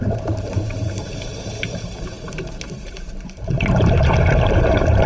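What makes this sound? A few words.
scuba bubbles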